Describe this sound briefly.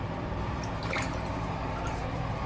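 Water in a filled bathtub sloshing and dripping as a hand and foot stir it.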